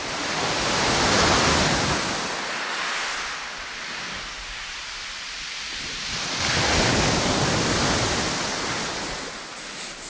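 Waves breaking and washing up a shingle beach, in two surges about five seconds apart: the first peaks about a second in, the second about six and a half seconds in.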